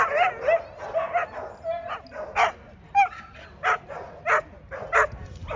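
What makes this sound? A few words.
dog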